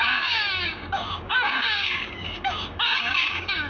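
Newborn baby crying: a long wail that falls in pitch at the start, a few short cries, then another long wail about three seconds in.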